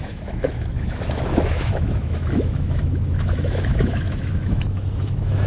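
A hooked rainbow trout thrashing and splashing at the water's surface near the bank, in short irregular splashes, over a low rumble of wind on the microphone.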